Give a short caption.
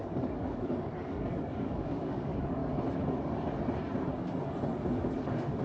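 Jet engines of a line of F-16 fighters running on the ramp: a steady, loud rumble with a faint high whine.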